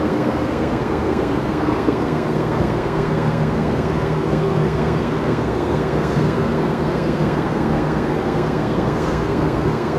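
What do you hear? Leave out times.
Box fan running: a steady rush of air with a low hum that wavers slightly in pitch.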